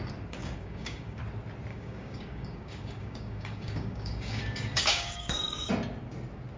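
A few light metallic clicks, then a cluster of ringing metal clinks and clangs about four and a half seconds in, from the cable and pulley hardware of a multi-station home gym as the cable is threaded through its pulleys.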